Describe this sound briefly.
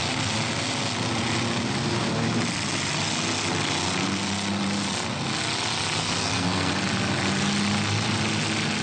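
Loud, steady din of several demolition derby cars' engines running together, their tones fading in and out.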